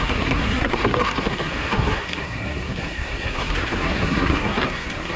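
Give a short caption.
Fat-bike ride over a wet, rooty trail: a steady rush of wind on the microphone mixed with tyre and drivetrain noise.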